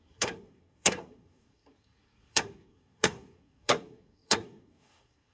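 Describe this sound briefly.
Hammer striking a steel pickle fork (tie rod end separator) again and again to drive it into a rusted steering joint and split it apart.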